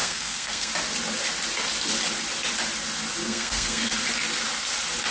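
Onions frying in melted butter in a frying pan, sizzling steadily with scattered small crackles as raw shrimp are laid into the hot pan.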